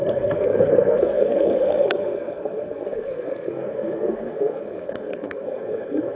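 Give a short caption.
Scuba diver breathing through a regulator underwater.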